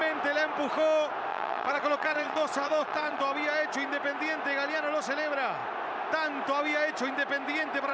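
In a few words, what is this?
commentator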